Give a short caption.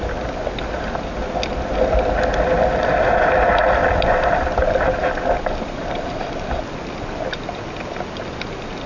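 Underwater ambience among seagrass: faint scattered clicks and crackles.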